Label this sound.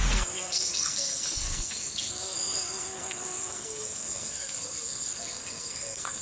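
insects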